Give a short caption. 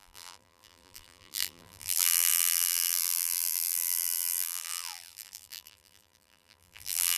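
Scattered clicks, taps and scrapes of small metal parts being handled.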